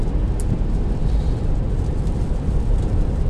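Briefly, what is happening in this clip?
Steady road noise heard inside a moving car's cabin: engine and tyres running on a wet road.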